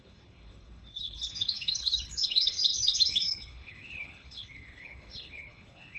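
Mestiço, a canary-finch hybrid cage bird, singing. A few soft chirps open it, then a loud, rapid run of twittering notes lasts about two seconds, and softer scattered chirps and short trills follow.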